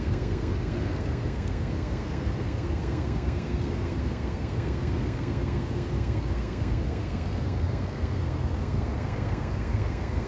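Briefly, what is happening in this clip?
Water pouring over a long concrete weir and rushing across shallow rocky rapids below: a steady, unbroken rushing noise with a heavy low rumble.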